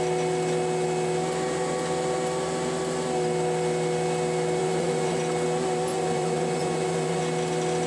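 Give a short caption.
Cat 289D3 compact track loader's diesel engine and hydraulics running steadily at working throttle, heard from inside the closed cab: a constant drone with a steady whine over it while the machine grades dirt with its dozer blade.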